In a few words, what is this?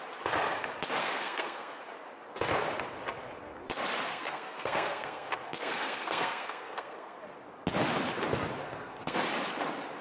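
fireworks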